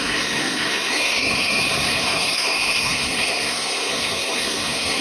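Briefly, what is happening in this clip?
Corded or cordless drill driving a paddle mixer through a bucket of soaked feed, its motor whining steadily.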